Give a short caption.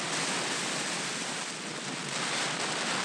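Wind rushing over a helmet-mounted camera's microphone during a parachute descent.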